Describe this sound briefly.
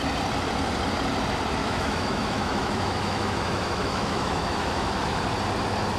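A heavy engine running steadily at idle, its pitch shifting a little now and then.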